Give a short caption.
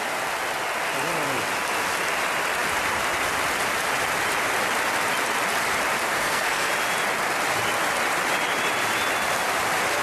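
Large concert audience applauding.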